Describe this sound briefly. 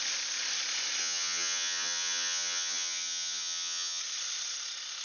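Powered snow-sweeper brush driven by its 190 cc Honda engine, running steadily while the rotating brush sweeps and throws snow.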